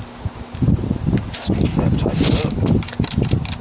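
Irregular small clicks and taps of wire connectors being handled and pushed into a solar charge controller's negative terminal, over low thumps and rumble.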